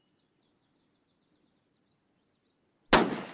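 A single .357 Magnum shot from a Smith & Wesson 386XL Hunter revolver, a 6-inch scandium-frame gun, about three seconds in. The shot is followed by an echo that trails away over the next second.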